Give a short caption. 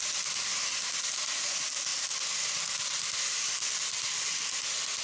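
N-gauge model train (Greenmax Keikyu New 1000 series) running on TOMIX superelevated track: a steady hissing rattle of small wheels on the rails with a fast run of clicks.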